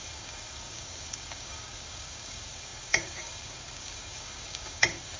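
Seekh kebabs frying in shallow oil in a pan: a steady sizzle, with two sharp pops of spitting oil, one a little past halfway and one near the end.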